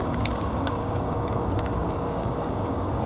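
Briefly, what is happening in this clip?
A cat eating wet food from a dish.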